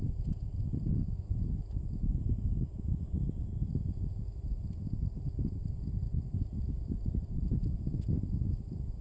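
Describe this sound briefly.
Close handling noise from crocheting a small yarn bag: hands, hook and yarn working near the microphone make a low, irregular rumbling and rubbing with many small crackles.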